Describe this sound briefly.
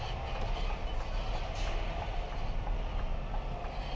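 Steady engine and road rumble heard from inside a vehicle's cab, deepest in the bass.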